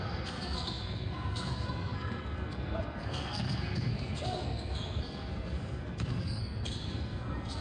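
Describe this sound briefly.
Basketball bouncing on the hardwood court of a gymnasium during live play, over spectators talking and calling out in the echoing hall.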